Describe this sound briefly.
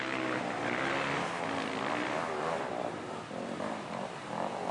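Several off-road dirt bike engines revving up and down together, rising and falling in pitch as the bikes ride through a shallow creek, with water splashing under the wheels.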